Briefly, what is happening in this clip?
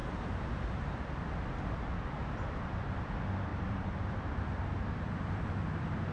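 Steady road traffic noise.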